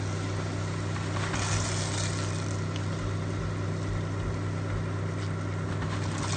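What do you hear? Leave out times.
Hot melted butter and sugar syrup sizzling and bubbling in a saucepan as oats are stirred through it with a silicone spatula.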